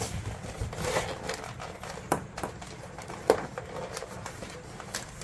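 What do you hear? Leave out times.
Scattered small clicks, taps and rustles of hands pressing the new evaporator fan motor's wires into a slot in the refrigerator's plastic fan housing.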